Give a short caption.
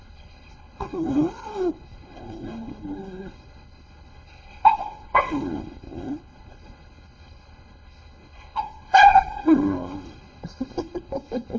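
English Mastiff puppy "talking": a run of whines that slide up and down in pitch, broken by short sharp yips.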